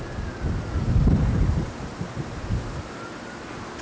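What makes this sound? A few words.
wind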